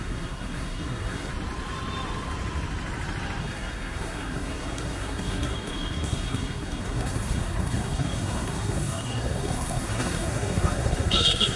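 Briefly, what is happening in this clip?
Steady low rumble of street traffic.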